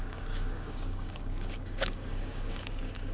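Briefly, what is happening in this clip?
Mercedes-Benz Citaro city bus engine idling with a steady low hum while the bus stands still.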